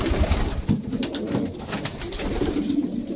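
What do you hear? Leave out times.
A loft full of racing pigeons cooing together, a continuous overlapping murmur of many birds, with the odd short clatter of wings as a bird flies up onto the perches.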